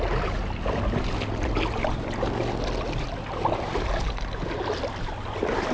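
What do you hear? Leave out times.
River water lapping and gurgling, with a steady low wind rumble on the microphone.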